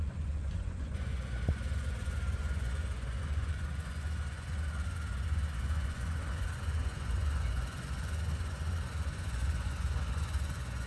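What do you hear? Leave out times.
Mitsubishi BD2G bulldozer's diesel engine running steadily, with a deep steady rumble and a thin high whine that comes and goes.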